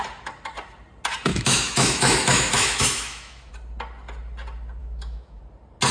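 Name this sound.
drill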